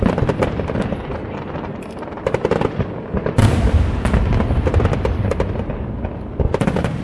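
Aerial fireworks bursting in clusters of quick bangs and crackle, with the loudest boom about three and a half seconds in, followed by low rumble.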